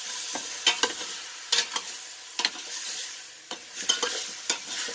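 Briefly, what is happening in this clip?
A metal spoon stirring pork bones with onion, tomato and ginger in a stainless steel pot over high heat: a steady sizzle.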